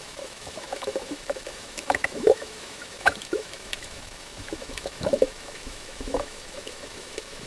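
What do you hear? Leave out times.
Underwater recording of a speargun and its shaft and line being handled, with a speared sea bass on the shaft: irregular sharp clicks and knocks over a low murmur of water.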